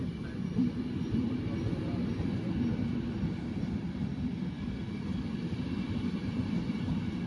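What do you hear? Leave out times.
Running noise of a moving passenger train heard from inside a piano ribassato double-deck coach: a steady rumble of wheels on track.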